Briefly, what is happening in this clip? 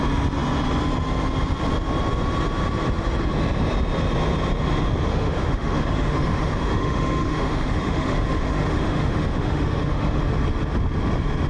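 Sport motorcycle cruising at steady speed, its engine note held steady under heavy wind rush on the bike-mounted camera's microphone.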